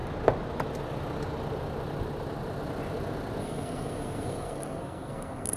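Steady low hum and noise of a parked truck, heard from inside the cab with the door open, with a sharp knock about half a second in and a few light clicks near the end.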